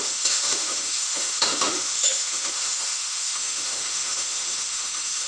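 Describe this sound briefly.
Rice frying in a metal wok, with a spatula stirring and scraping against the pan over a steady sizzle.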